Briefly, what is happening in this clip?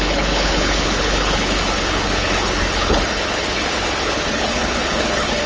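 2015 Jeep Wrangler's 3.6-litre V6 idling steadily with no power-steering squeal, the pump's fluid freshly topped off after a new steering gearbox was fitted.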